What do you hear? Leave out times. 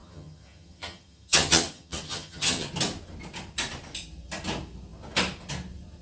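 Seeds being cracked open between the teeth and chewed: a string of short, sharp cracks at irregular intervals.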